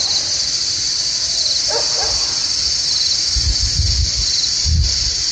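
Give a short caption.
Steady high-pitched chorus of crickets and other insects chirping.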